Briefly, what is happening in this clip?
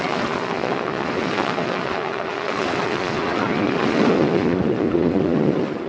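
Wind rumbling on the microphone and water rushing past a moving boat.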